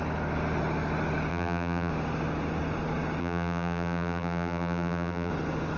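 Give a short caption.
Large articulated diesel tractor, a Kirovets, running hard under heavy load as it churns through deep mud pulling a tillage implement.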